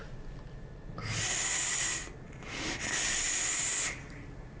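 Air drawn through a vape mod's atomizer as he pulls on it: two hissing draws of about a second each, a short gap between them.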